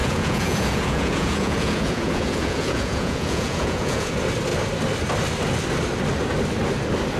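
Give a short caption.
Loaded coal hopper cars of a freight train rolling past with a steady, heavy rumble and clatter of wheels on rail.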